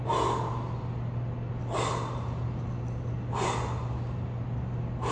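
A woman's short, forceful exhales, four of them about a second and a half apart, in time with her barbell repetitions. A steady low hum runs underneath.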